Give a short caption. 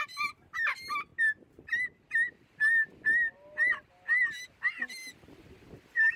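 Umbrella cockatoo calling.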